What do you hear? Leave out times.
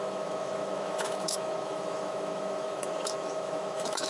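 Plastic model kit parts being snipped from their runners with side cutters: scattered sharp clicks.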